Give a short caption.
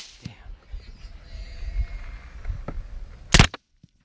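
Rifle shots fired in rapid strings.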